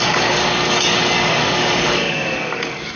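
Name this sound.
table saw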